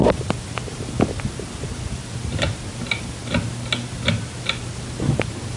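Hampton Bay Cameron II ceiling fan running, with a steady low motor hum and light ticking. In the middle, the ticks come evenly, about two to three a second. A burst of sharper clicks and knocks comes at the very start.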